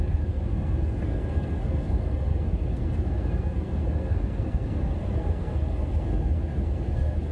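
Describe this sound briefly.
Airbus A320-232's IAE V2500 turbofan engines at takeoff power, heard from inside the cabin during the takeoff and initial climb. A steady, loud low rumble, with a few faint steady whining tones above it.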